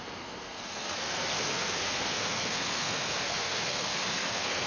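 Rushing whitewater of river rapids: a steady hiss that grows louder about a second in.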